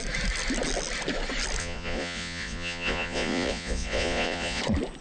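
A hooked ocellated snakehead splashing at the water's surface while a spinning reel is cranked in against it, with water lapping around the small boat. A brief low thump about four and a half seconds in.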